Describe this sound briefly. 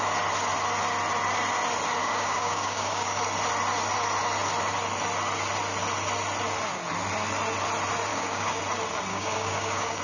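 Electric mixer grinder running steadily, blending mango pieces, curd and ice cubes.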